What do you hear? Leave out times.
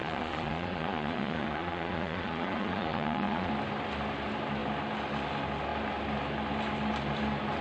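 Steady motor hum over a constant rushing noise.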